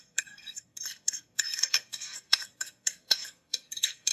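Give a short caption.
Utensil clicking and scraping against a bowl as mashed bananas are emptied into a stainless steel mixing bowl.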